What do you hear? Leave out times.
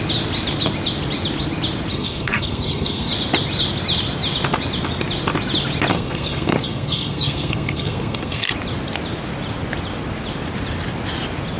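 Small kitchen knife cutting firm guava fruit: scattered sharp clicks and cuts with pauses between them.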